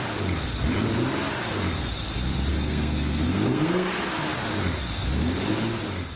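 Porsche 964's air-cooled flat-six engine running, blipped up and back down to idle several times. It fades out near the end.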